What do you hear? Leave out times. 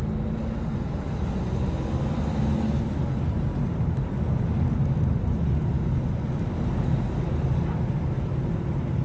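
A few clicks and jangles.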